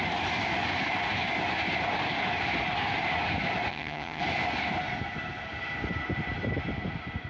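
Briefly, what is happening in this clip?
Electric passenger trains passing at speed on an overhead-electrified line.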